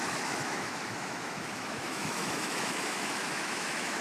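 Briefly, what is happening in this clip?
Ocean surf washing in and out over shallow water.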